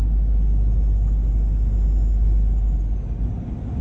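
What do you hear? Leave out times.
A 2007 Scania R480 tractor unit driving under load, its engine a deep steady drone over road rumble. The drone dips briefly a few times, and a faint high whine rises and falls.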